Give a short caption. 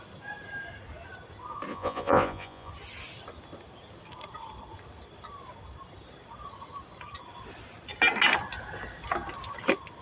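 Insects chirping steadily in a high, pulsing trill.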